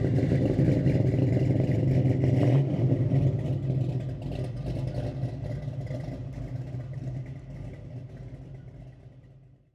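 A car engine running steadily, fading out gradually over the last several seconds.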